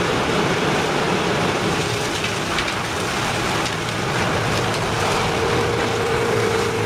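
Steady rushing, splashing noise of a vacuum truck's suction pipe drawing black sewage out of a manhole, the liquid churning around the pipe. A faint steady hum joins in about five seconds in.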